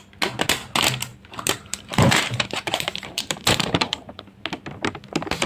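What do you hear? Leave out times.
Hands handling a cardboard perfume box tube: a run of small clicks, taps and rustles of the card being gripped and turned.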